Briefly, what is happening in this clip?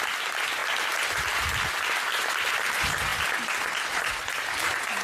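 A small audience applauding, dense steady clapping that starts all at once.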